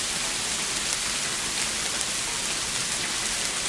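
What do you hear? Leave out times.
Steady rain falling, an even hiss with scattered drop ticks.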